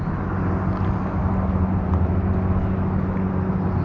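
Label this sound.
engine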